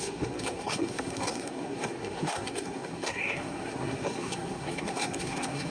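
Small metal trowel working wet cement mortar into a plastic mold around a PVC pipe: irregular scrapes and sharp taps, the loudest about two and a half seconds in.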